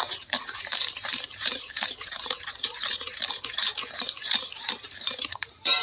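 A metal spatula stirring thick, hot tomato sauce in an aluminium wok, giving irregular clicks, taps and scrapes of metal on metal a few times a second. Near the end there is a louder ringing clink.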